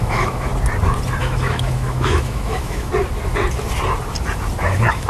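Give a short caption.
Two Greater Swiss Mountain Dogs play-wrestling, making many short vocal sounds scattered throughout.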